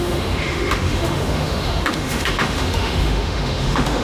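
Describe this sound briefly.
Flock of common starlings whistling and chattering as they come in to roost, over a steady low rumble of city traffic. Sharp clicks, about a dozen, are scattered through it.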